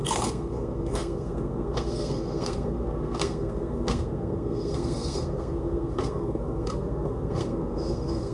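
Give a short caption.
Broccoli being bitten and chewed: scattered crunching clicks.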